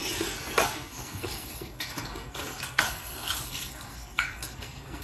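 Spoons, chopsticks and a ladle clinking against bowls and a soup pot during a meal: a few sharp clinks about a second apart, with small ticks and scrapes between.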